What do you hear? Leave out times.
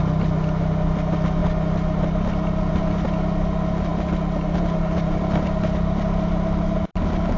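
Honda VT250F's V-twin engine running steadily under way, its note shifting in pitch a few times. The sound cuts out for an instant several times.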